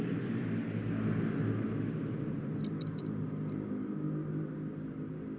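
Car engine running with a deep, steady rumble that slowly fades, likely an engine soundtrack laid under the footage. A few small clicks come about two and a half seconds in.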